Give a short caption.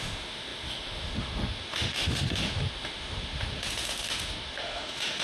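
Paintball markers firing rapid strings of shots in four bursts, the first and last the longest.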